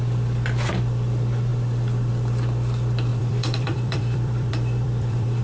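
Wooden sticks tapping and scraping against a small metal saucepan of melted pine pitch: a couple of light clicks about a second in and a quick cluster near the middle, over a steady low hum.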